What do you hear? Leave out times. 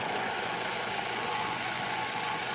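Eurocopter EC135 air-ambulance helicopter running on the ground with a steady high turbine whine.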